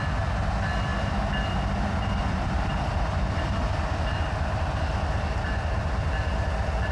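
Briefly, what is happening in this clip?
CSX diesel locomotive moving slowly past over continuous low rumbling of wheels on rails.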